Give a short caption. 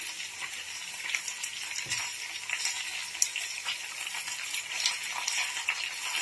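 Chicken wings sizzling and crackling in a nonstick frying pan, with occasional knocks and scrapes as tongs turn them. The crackling is the sign that the wings' juices have cooked off and they are nearly done and browning.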